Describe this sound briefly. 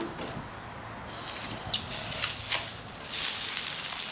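Sausages sizzling on an oiled stainless-steel barbecue hotplate.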